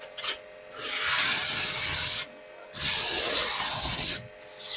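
A 2500-watt electric pressure washer (car washer) spraying in bursts as the trigger is pulled and released: a loud hiss of the water jet about a second in, again near the middle, and starting again near the end, the jet cutting into a foam sheet.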